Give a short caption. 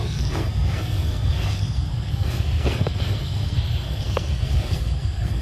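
A steady high insect chorus over a constant low rumble, with a few sharp faint clicks scattered through.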